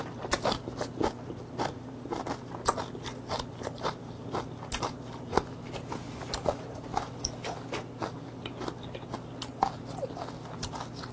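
A person chewing a mouthful of fermented skate (hongeo) with raw oyster close to a clip-on microphone: a steady run of sharp crunches and wet clicks as the skate's cartilage is bitten through.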